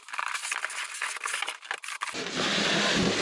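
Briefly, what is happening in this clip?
Packaging being opened by hand: crackling and rustling of cardboard and plastic.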